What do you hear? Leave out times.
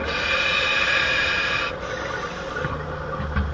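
A scuba diver breathing through a regulator, heard underwater.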